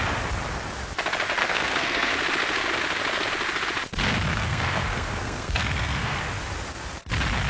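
Battle gunfire: rapid machine-gun fire for about three seconds, with deep rumbling booms of artillery before and after. The sound changes abruptly several times, cut together with the pictures.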